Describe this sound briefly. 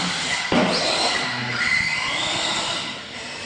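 Electric motors of an R/C monster truck whining, rising in pitch with each burst of throttle, several times over.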